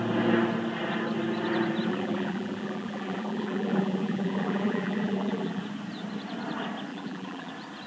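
A steady mechanical engine hum that fades gradually toward the end.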